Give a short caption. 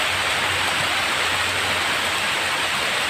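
Steady heavy rain falling.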